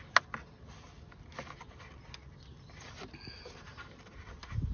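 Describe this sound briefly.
Scattered light clicks and rattles of plastic as a hand works the grid-style vent cover loose from the side air duct behind a BMW's removed front grille.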